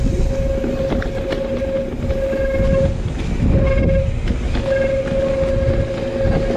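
Mountain bike coasting down a dry dirt trail: the rear hub's freehub buzzes as a steady tone, cut off briefly a few times, over a low rumble of tyres on dirt and sharp rattles from the bike.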